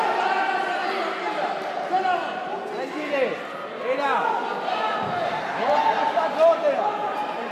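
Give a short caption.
Many people's voices overlapping and calling out in a large sports hall during a judo bout.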